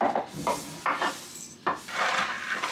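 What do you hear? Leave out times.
A corded electric motor runs loud and steady.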